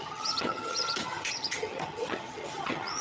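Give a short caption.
Body percussion.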